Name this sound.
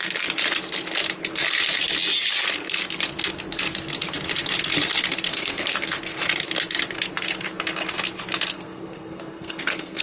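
crinkling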